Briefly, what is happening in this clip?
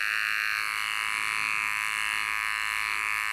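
Artero Premium professional corded clipper with a 7F blade running steadily, a constant buzz as the blade clips under matted hair behind a poodle's ear.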